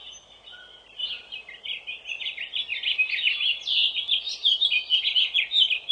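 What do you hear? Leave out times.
Birds chirping and singing.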